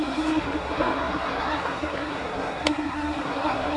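Jet engines of a CC-150 Polaris, a military Airbus A310, running as it rolls along the runway after landing: a steady distant rush with a low steady hum. A single sharp click about three seconds in.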